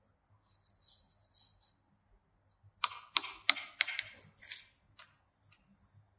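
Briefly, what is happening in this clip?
Crisp scallion soda crackers rustling against each other and the basket's paper liner.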